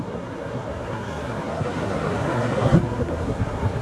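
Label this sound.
wind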